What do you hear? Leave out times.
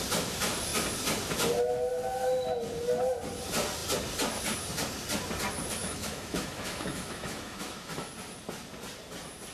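A steam-hauled train running through a tunnel, heard from a carriage window. The locomotive's rhythmic beats and the rolling wheels echo loudly off the tunnel walls, with steam hissing.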